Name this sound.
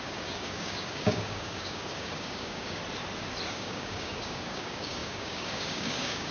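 sail rig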